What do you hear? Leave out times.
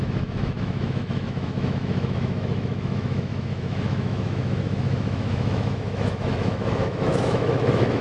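Heritage diesel locomotive hauling a short train approaches, its engine growing steadily louder as it draws near.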